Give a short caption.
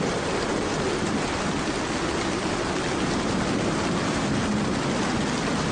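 Steady heavy rain hissing and pattering.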